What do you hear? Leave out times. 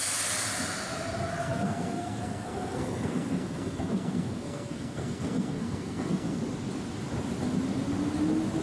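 Keihan 6000-series electric train pulling out.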